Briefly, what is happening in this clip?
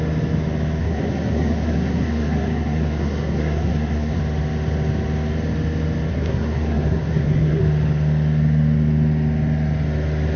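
2003 Kobelco SK45SR-2 mini excavator's diesel engine running steadily under hydraulic load while the upper structure swings and the boom and arm move. Its pitch dips and recovers slightly a few times.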